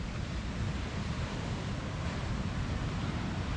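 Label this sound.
ocean waves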